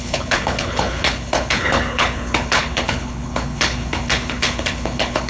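Mondial Super Power 40 table fan running with a steady low hum and a rapid, slightly uneven clicking, about four clicks a second, after a short sharp noise right at the start.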